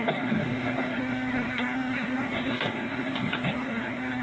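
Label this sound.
backhoe loader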